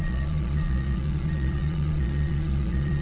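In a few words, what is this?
reversing alarm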